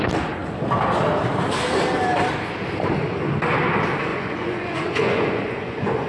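Bowling alley sounds: three sharp knocks of balls and pins on the lanes, the loudest about three and a half seconds in, over a background of voices in a large, echoing hall.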